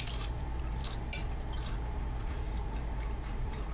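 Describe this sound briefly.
Eating utensil clinking and scraping against a food container while eating: a series of short, irregular clicks.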